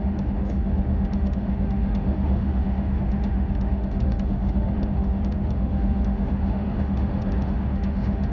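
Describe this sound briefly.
Volvo B11RT coach's six-cylinder diesel cruising at a steady motorway speed, heard from inside the coach: a constant low hum over tyre and road rumble, unchanging throughout.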